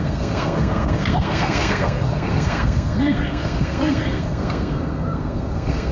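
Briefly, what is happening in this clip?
Distant, indistinct voices over a steady low background noise, with a few faint knocks.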